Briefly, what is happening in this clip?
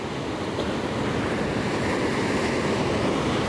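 Ocean surf breaking on a sand beach.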